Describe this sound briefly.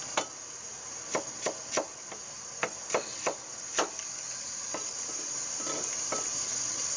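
Kitchen knife chopping ginger on a wooden cutting board.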